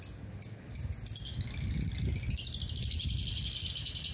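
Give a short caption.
Lovebird singing its long ngekek: a run of short, sharp chirps that come faster and faster.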